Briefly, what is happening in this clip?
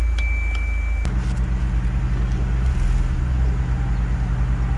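Volvo 940 Turbo's turbocharged four-cylinder engine and road noise heard from inside the cabin, a loud steady low drone.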